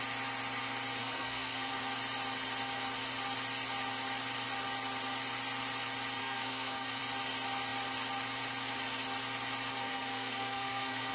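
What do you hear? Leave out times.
Belt grinder running steadily, its motor humming under the hiss of the abrasive belt, as a hardened steel knife blade is ground on it to take out a warp left by heat treatment.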